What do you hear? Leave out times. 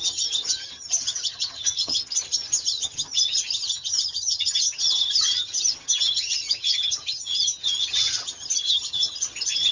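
Canaries chirping.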